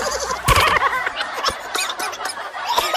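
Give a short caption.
A woman laughing.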